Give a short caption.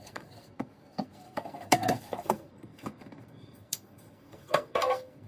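Small wooden and plastic hamster-cage decorations being handled and set down in an acrylic cage and a ceramic pot: irregular light taps, clicks and knocks.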